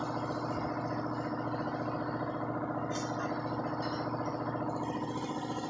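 A motor running steadily at constant speed, a low even hum with a fast, regular pulse.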